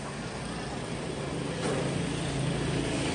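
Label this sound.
scooter engine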